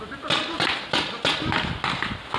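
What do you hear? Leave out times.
Paintball markers firing in strings of sharp pops.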